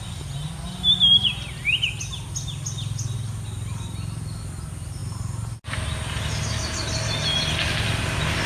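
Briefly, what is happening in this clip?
Garden ambience with small birds chirping in short, falling calls over a low steady hum.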